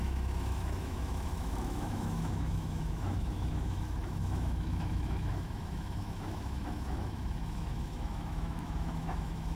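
Diesel engines of ACE 14XW hydra mobile cranes running steadily with a low hum while the cranes hold a heavy compressor on their hooks.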